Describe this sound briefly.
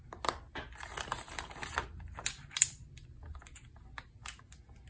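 Small plastic dice clicking against each other in the hands.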